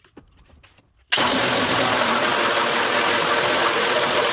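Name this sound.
angle grinder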